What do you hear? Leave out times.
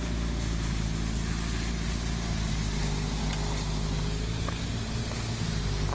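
Mazda Miata's engine revving hard and held at high revs while its summer tires spin for grip on snow.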